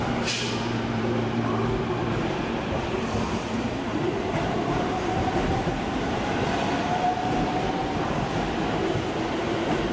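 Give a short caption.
JR West 223 series electric multiple unit pulling out and accelerating.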